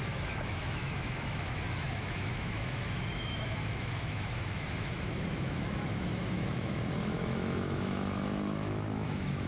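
Busy street traffic, mostly motor scooters and motorbikes with some cars running past in a steady low drone, with people talking. A nearer engine passes from about seven seconds in and fades just before the end.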